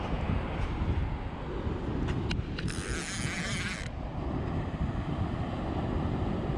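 Wind buffeting the microphone over the surf. About two and a half seconds in there are a couple of sharp clicks, then a high rasping burst lasting just over a second.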